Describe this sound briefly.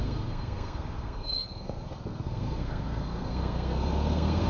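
Motorcycle engine under way on a hill climb.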